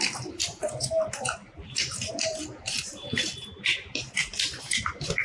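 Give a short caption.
Close-up eating sounds: wet chewing and lip smacking, with food being mixed by hand on a plate, in a quick irregular run of small clicks and squelches.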